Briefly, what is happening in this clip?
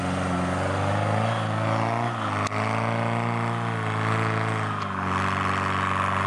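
Engine of a 4x4 off-roader driving through snow, its pitch rising and falling with the throttle.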